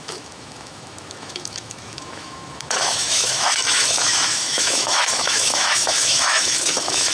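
Wooden spoon stirring oat groats as they toast in a hot pan, a hissing rustle of grains with scattered clicks. It starts suddenly about three seconds in, after a few faint ticks.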